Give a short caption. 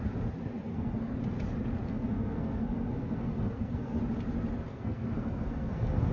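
Car driving, heard from inside the cabin: a steady low rumble of tyres on asphalt and engine, with a few faint clicks.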